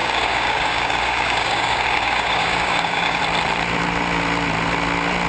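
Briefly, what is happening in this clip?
Model airplane's motor running at idle.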